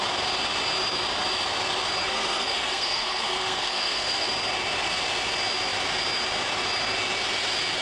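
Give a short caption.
Jet engines of a taxiing Boeing 747: a steady rushing noise with a high-pitched whine over it.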